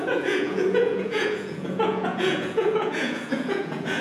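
A man and a woman laughing and chuckling together.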